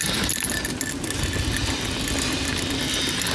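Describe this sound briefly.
Mountain bike riding fast down dirt singletrack: a steady rush of tyre and wind noise under constant rattling and clanking of the chain and frame.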